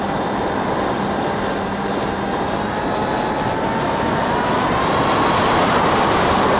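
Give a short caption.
A few clicks.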